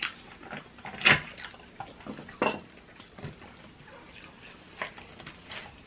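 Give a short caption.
Close-up eating sounds: chewing and crunching food, with scattered sharp clicks and taps of chopsticks, a spoon and a plastic fork against bowls.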